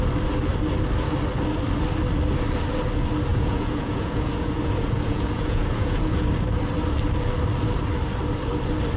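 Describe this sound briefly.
Riding noise of a bicycle, picked up by a handlebar-mounted camera: a steady low rumble of tyres and wind with a faint steady hum underneath.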